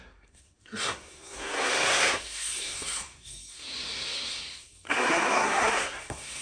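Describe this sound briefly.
Forceful breaths blown into a thick black rubber glove, inflating it like a balloon.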